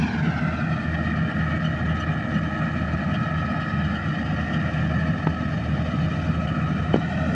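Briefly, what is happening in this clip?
Combine harvester running as it cuts wheat.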